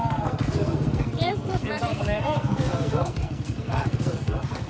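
People talking over the steady low rumble of an idling vehicle engine.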